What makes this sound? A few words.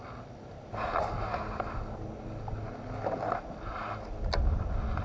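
fish splash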